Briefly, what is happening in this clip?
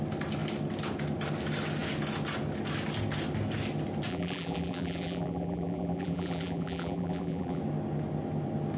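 Baking paper on a baking tray rustling and crinkling in quick short crackles as hands shape and press a pide dough boat, over a steady low hum.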